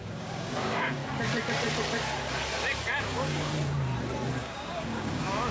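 Engine of an off-road 4x4 race vehicle working through deep mud, its revs rising and falling, with voices over it.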